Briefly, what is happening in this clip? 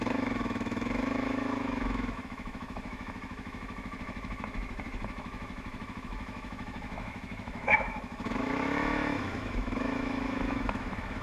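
Suzuki DR-Z400E's single-cylinder four-stroke engine running while the bike is ridden over a rough track.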